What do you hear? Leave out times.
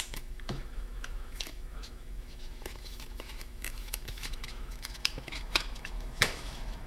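Light handling of trading cards and a rigid plastic card holder.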